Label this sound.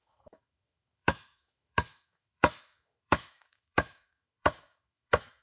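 hatchet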